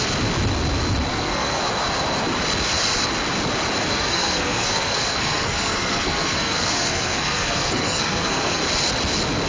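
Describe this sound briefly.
Steady rushing road and wind noise of a car driving at speed, with a thin steady high tone over it.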